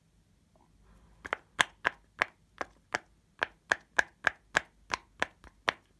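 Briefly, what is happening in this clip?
Yellow owl-shaped silicone push-pop fidget toy, its bubbles popping one after another as fingers press them in.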